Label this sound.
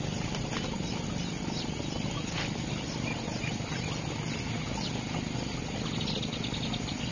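insects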